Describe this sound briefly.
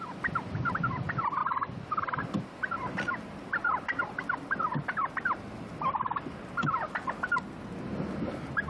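A male wild turkey gobbling again and again at close range. A car horn toots several times early on.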